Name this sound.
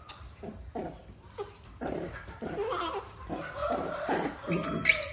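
monkey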